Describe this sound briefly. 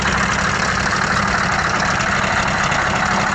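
Scania R500 V8 diesel truck engine idling steadily.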